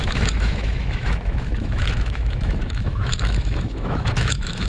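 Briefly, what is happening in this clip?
Mountain bike riding fast down rocky forest singletrack, heard from a handlebar-mounted GoPro: heavy wind rumble on the microphone with frequent clatters and knocks as the knobbly tyres and bike go over rocks and roots.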